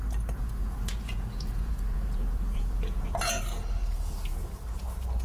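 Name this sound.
spoon and pot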